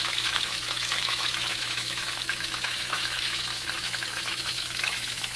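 Hot oil in a wok sizzling and crackling steadily around a deep-fried milkfish.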